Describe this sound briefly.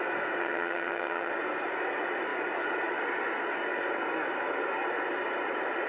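Steady hiss of open-channel static from a Uniden Bearcat 980SSB CB radio's speaker, cut off above the treble as radio audio is.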